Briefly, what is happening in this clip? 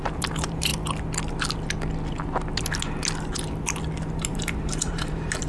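Close-up wet chewing of a wad of bubble gum: a continuous string of sharp mouth clicks and smacks.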